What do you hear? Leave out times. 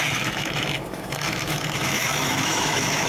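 HO scale model trains running along the track: the small electric motors and wheels whirring and scraping, getting louder and quieter as cars pass close.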